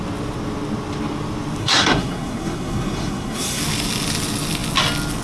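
Shawarma wraps sizzling on a hot flat-top griddle, the hiss starting a little past halfway, over a steady kitchen hum. A loud clank comes about one and a half seconds in and a lighter one about four and a half seconds in.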